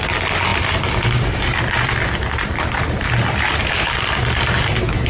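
A small clear plastic bag crinkling as it is handled and opened, a dense, irregular crackling, with light clicks of small metal jewelry tipped out onto a table. It stops near the end.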